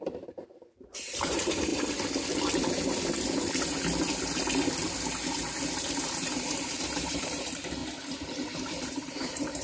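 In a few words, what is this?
water tap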